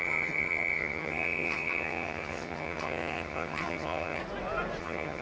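Umpire's whistle blown twice in short, steady blasts about a second apart, over chatter from spectators and players.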